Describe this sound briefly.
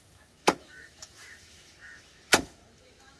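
Large cleaver chopping through fish onto a wooden log chopping block.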